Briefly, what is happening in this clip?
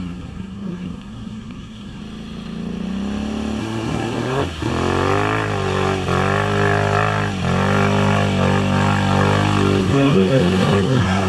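2011 Can-Am Renegade 500 quad's single-cylinder engine with an HMF aftermarket exhaust, revving up and down with quick throttle blips.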